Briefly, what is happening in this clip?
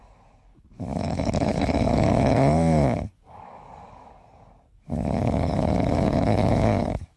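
A dog snoring loudly in its sleep.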